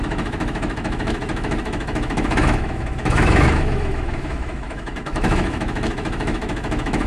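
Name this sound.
tractor engine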